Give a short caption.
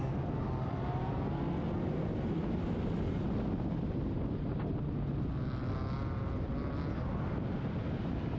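Four-cylinder race car engine heard on board, revving hard, its pitch climbing and dropping again and again as the throttle is worked through the turns.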